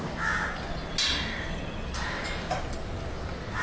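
Crows cawing a few times in short harsh calls, the loudest and sharpest call about a second in.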